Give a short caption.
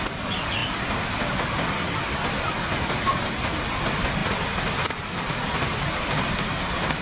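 Steady rush of falling water, a continuous even roar without a break.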